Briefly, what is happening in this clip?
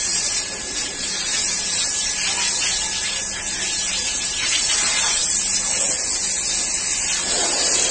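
Hose spray nozzle jetting water onto a wet rug and tiled floor.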